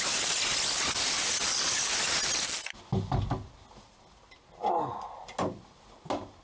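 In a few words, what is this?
sander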